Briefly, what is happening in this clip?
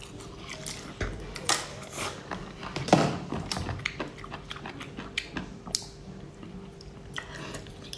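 Small shelled snails being sucked and bitten off metal skewers: wet slurping and chewing in irregular bursts, with shells clicking against the skewers.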